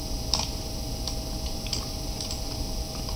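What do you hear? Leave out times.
Scattered faint clicks of a computer mouse.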